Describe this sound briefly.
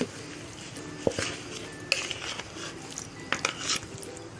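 Cookware clinking.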